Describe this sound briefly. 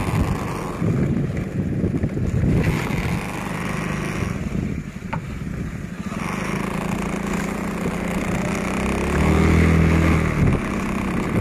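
A motor vehicle engine running steadily with wind rush on the microphone while moving along a dirt road.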